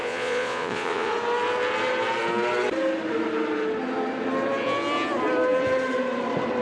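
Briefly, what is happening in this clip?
Racing superbike engines revving hard through the gears as the bikes pass. Their pitch climbs in repeated rising sweeps with quick drops at each gear change and on braking, and several bikes are often heard at once.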